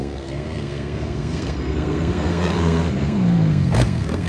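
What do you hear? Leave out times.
Racing ATV engines revving hard one after another as quads climb a steep dirt hill, each swelling and fading as it passes, with the pitch rising and falling through the throttle changes.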